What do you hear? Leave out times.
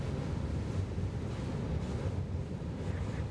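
Freight cars of a Florida East Coast Railway train rolling across a steel bascule railway drawbridge: a steady, low rumble of wheels on rail.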